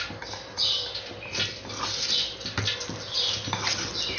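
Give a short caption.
Metal spoon stirring and mashing seasoned minced pork in a stainless steel bowl: repeated wet scraping strokes, with a few sharp clinks of the spoon against the bowl.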